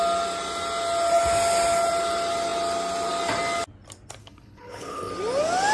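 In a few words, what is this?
vacuum cleaner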